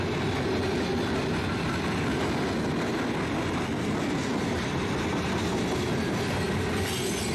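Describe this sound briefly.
A long CSX manifest freight train's cars rolling steadily past at track side: a continuous rumble with wheels clattering over the rail joints.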